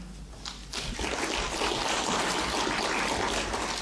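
Audience applauding, beginning about a second in and keeping up a steady clatter of many hands.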